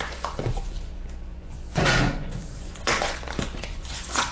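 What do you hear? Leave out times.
A cardboard box of trading cards being handled and opened. There are short taps, scrapes and light rustles, with a handful of sharper knocks.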